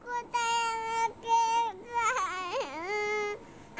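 A young girl crying in long, high wails that waver and break about two seconds in, then trail off near the end.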